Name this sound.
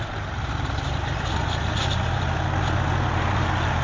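tractor engine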